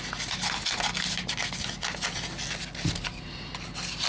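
Small paper envelope being handled and slit open with a pointed metal tool: light crinkling and short paper ticks, with one soft knock about three seconds in.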